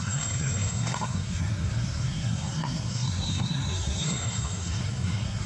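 Outdoor background noise: a steady low rumble, with a few faint high chirps and soft clicks scattered through it.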